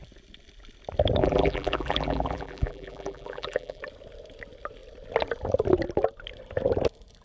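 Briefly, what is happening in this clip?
Underwater water noise heard through a camera housing: low sloshing and bubbling in uneven bursts, over a faint steady high tone.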